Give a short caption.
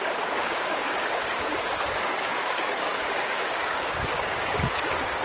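A shallow mountain creek flowing over stones, a steady rushing babble.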